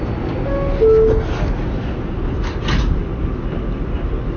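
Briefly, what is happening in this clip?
New York City subway train running.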